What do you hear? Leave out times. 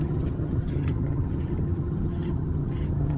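Steady low rumble of a car being driven, heard from inside the cabin: road and engine noise.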